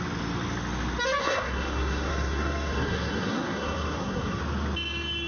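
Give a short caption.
Busy road traffic.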